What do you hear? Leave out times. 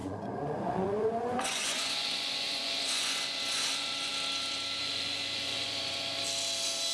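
Woodworking power saws cutting wood.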